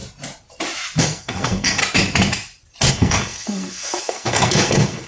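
Items being handled and packed into a cardboard box: irregular rustling and knocks, the sharpest knock about three seconds in.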